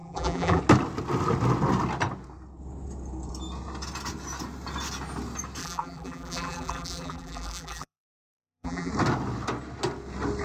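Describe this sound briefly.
Caterpillar hydraulic excavator's diesel engine running under load while its steel bucket scrapes through loose stone, with rocks knocking and clattering.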